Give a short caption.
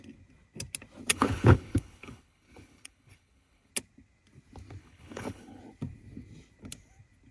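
Small clicks, taps and rustling of a hand and a small tool working the fasteners of an aftermarket spacer on a car's gas pedal while it is being tightened down.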